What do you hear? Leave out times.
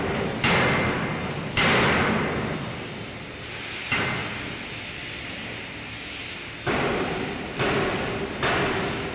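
5-ton fully hydraulic closed-die forging hammer striking a red-hot workpiece in the die.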